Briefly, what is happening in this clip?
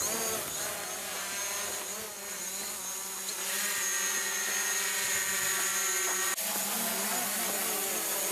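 DJI Mavic Pro quadcopter's propellers whining in flight, the pitch wavering up and down as it is steered through tight manoeuvres.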